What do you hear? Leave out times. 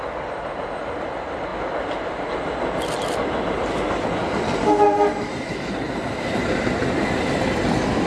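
Budd R32 subway train running through the station without stopping.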